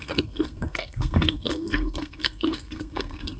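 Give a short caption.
Close-miked chewing and slurping of saucy Buldak Bokkeum Myeon (spicy fire noodles): quick wet mouth clicks and smacks.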